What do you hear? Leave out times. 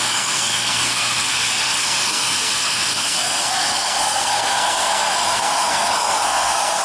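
High-power CNC plasma torch cutting 25 mm carbon steel: a loud, steady hiss of the plasma arc and gas jet.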